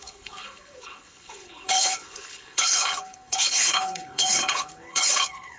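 A metal spoon scraping a tempering of mustard seeds, curry leaves and chillies out of an iron kadai: about five sharp scrapes and clinks from about two seconds in, with the metal ringing between them.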